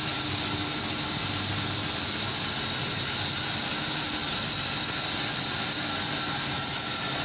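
Log band sawmill running: a steady, even machine noise from the band saw and its works.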